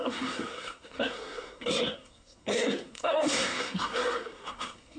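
A person crying: a handful of choked, breathy sobs and gasps in uneven bursts.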